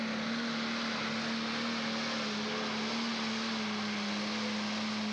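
Pro Stock pulling tractor's turbocharged diesel engine running flat out under load as it drags the weight sled, a loud steady drone whose pitch sags slightly as the pull goes on.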